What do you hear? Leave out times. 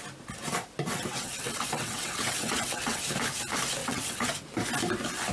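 Wire balloon whisk beating runny sponge-cake batter in a bowl: fast, continuous scraping and clicking of the wires against the bowl, pausing briefly a few times. The flour is being whisked in until no lumps remain.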